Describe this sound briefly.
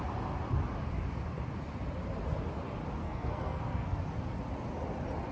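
Suzuki GSX-S1000F's inline-four engine idling steadily, with no revving.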